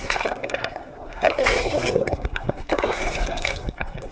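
Seawater gurgling and churning around a phone microphone held underwater, with bubbles rushing past and many small clicks and knocks.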